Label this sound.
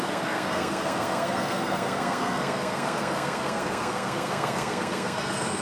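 traffic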